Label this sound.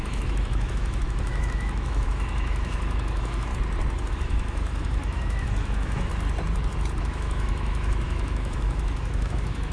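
wind noise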